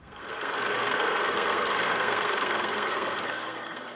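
Old film projector running, a steady mechanical whirr and clatter that swells in about a third of a second in, with faint crackles toward the end.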